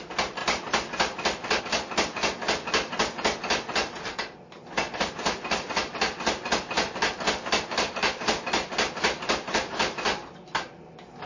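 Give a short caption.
A forge runs with a steady rushing noise.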